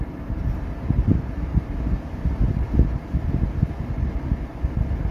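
Low, uneven rumble of pitchless background noise on the microphone.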